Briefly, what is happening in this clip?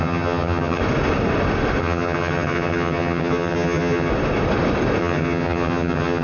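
Craftsman LT1000 riding mower's engine running steadily as it is driven along a sandy trail, with a freight train passing on the trestle overhead.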